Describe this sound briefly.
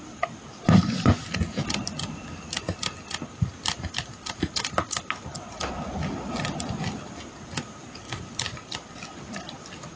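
A plastic spoon stirring slime in a ceramic bowl, tapping and scraping the bowl in irregular clicks.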